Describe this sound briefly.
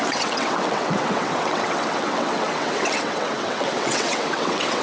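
Steady rush of river rapids, water running fast over rocks.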